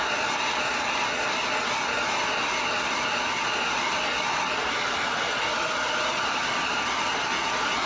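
Handheld heat gun blowing steadily, a hiss with a faint whine in it, as it is swept over wet epoxy to pop bubbles.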